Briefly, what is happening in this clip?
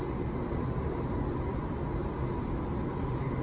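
Steady running noise heard from inside the passenger car of a moving MTR West Rail Line train: a constant rumble of wheels on rail with a steady hum.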